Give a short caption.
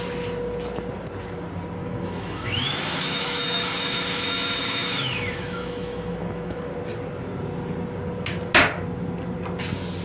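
Sink faucet in a Metro-North M7 railcar restroom running into the basin.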